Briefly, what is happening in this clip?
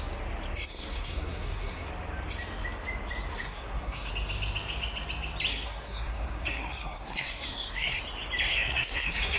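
Several songbirds singing at once in the treetops: overlapping trills, chirps and short warbled phrases, with a low steady rumble underneath.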